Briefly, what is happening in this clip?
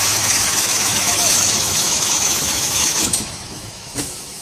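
Semi-automatic flap-folding carton sealer running as a carton is fed through.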